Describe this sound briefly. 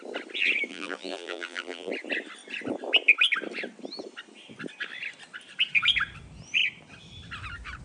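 Caged red-whiskered bulbuls singing: a continuous run of short, bright chirping phrases.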